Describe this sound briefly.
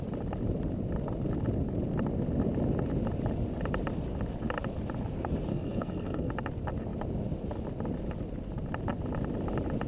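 Vehicle driving on a snow-covered track, mostly an ATV: a steady low rumble of engine and tyres, with wind buffeting the microphone and scattered clicks and knocks.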